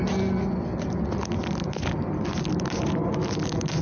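Close rustling and crackling with many small clicks: morning glory leaves and vines brushing against the phone as it is pushed in among them. A hummed note trails off in the first second.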